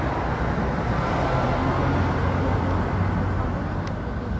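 Steady road traffic noise: vehicle engines running with a low hum under the rush of passing traffic.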